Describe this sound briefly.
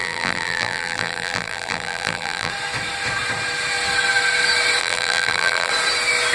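New York City subway train running away into a tunnel: steady wheel-on-rail rumble with quick clicks over the rail joints and an electric whine that slowly falls in pitch.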